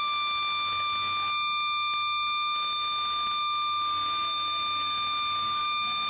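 A siren holding one loud, steady high tone, which starts falling in pitch just before the end as it winds down.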